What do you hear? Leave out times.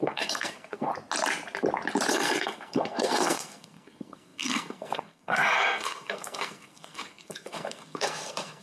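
Close-miked mukbang eating.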